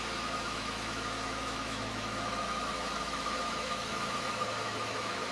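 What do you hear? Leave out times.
A machine's engine running steadily under a constant hiss, with a steady high whine and a low engine note that shifts in pitch now and then.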